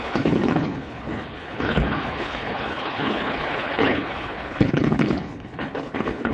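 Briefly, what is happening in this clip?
Fireworks going off in a dense, continuous barrage.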